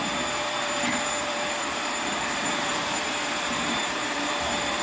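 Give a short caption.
Corded electric stick vacuum cleaner running steadily with a high motor whine as it sucks up cereal. Two sharp clicks stand out.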